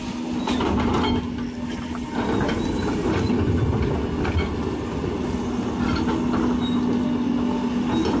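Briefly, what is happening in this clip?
CAT 320D hydraulic excavator digging: its diesel engine runs under load with a steady whine that comes and goes. The bucket scrapes through soil and roots, with scattered knocks and clanks.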